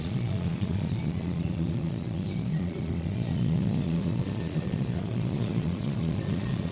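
Outdoor background: a steady low rumble like a running engine or distant traffic, with faint, short high chirps scattered through it.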